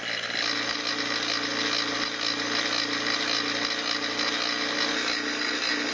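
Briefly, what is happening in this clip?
Home-built ironless axial-flux brushless DC motor running on an RC speed controller, a steady whine of several pitches over a rough mechanical rattle.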